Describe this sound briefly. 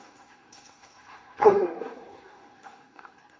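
A big dog barks.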